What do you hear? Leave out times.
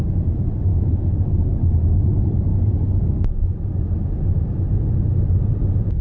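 Car driving, heard from inside its cabin.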